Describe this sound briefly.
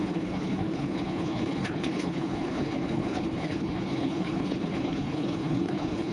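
Steady in-flight cabin noise of a Boeing 767 airliner: a continuous hiss and rumble of airflow and jet engines.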